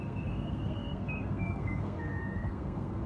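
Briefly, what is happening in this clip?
Steady low outdoor rumble with a faint hum, typical of distant traffic or machinery.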